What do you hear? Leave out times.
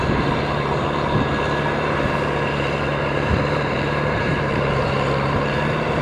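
Kubota M6040SU tractor's diesel engine running steadily under load as it drags a front blade and a rotary tiller through flooded paddy mud.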